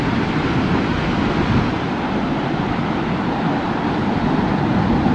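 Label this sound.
ocean surf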